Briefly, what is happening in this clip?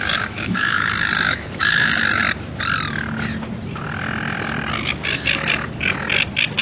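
Silver gulls calling.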